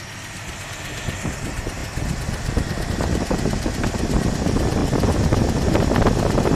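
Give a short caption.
Engine of a 1976 Chevy Blazer running with the air cleaner off, heard up close at the open Holley four-barrel carburetor.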